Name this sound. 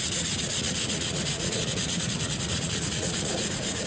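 sandpaper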